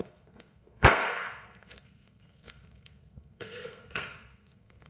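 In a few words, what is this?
balloon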